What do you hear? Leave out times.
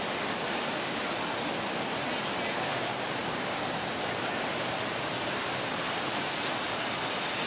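CTA Morrison-Knudsen 3200-series rapid-transit train running into an elevated station: a steady loud rush and rumble of steel wheels on the rails.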